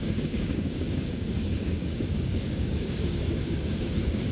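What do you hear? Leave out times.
Freight train of boxcars rolling past close by: a steady, loud rumble of wheels on rail, deepest in the low end, which the uploader presents as the ground shaking under the train.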